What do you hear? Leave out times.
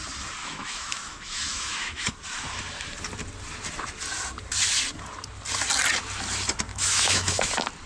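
Irregular scraping and rubbing, in strokes of varying length.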